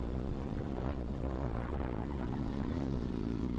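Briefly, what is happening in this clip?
Motorcycle engine running steadily under way, with a continuous rush of road and wind noise.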